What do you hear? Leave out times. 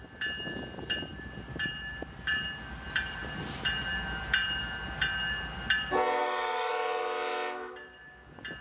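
Iowa Interstate GE ES44AC diesel locomotives sounding a multi-note air horn in the grade-crossing pattern: long, long, short, long, with a bell ringing between the first blasts. After the last blast the locomotives' diesel engines pass and the train's covered hopper cars rumble by on the rails.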